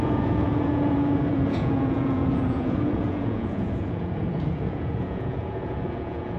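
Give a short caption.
Mercedes-Benz Conecto NGT city bus heard from inside the cabin.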